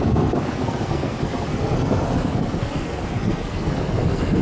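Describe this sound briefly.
Storm ambience of steady rain with rolling thunder, used as the intro of a dark ambient track.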